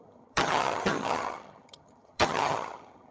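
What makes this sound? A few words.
pistol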